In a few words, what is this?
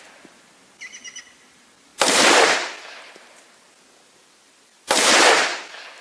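pistol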